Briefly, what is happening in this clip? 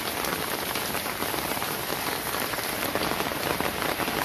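Steady rain falling, an even, unbroken wash of drops with no thunder.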